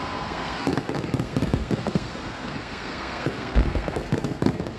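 Aerial fireworks bursting in rapid volleys, a dense run of bangs and crackle over a constant rumble, with the loudest bang a little under four seconds in.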